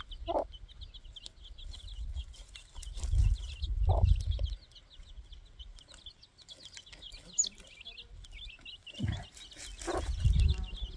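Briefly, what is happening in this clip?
A brood of chicks peeping continuously in rapid high chirps, with a hen giving short clucks now and then, over a low wind rumble.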